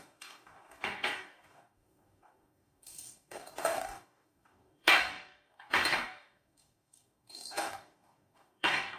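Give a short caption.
Small glass jars and a plastic cup being handled on a table.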